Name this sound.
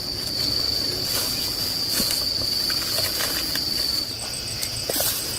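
insect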